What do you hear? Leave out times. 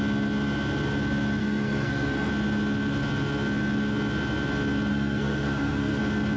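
Rolls-Royce RB211 turbofan of a Boeing 757-200 heard from inside the cabin beside the wing: a steady, even drone with a low rumble and several constant humming tones, one of them higher-pitched, as the jet climbs.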